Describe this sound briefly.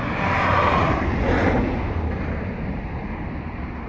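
Highway traffic.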